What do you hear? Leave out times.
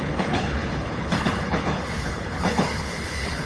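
Electric commuter trains running past close by.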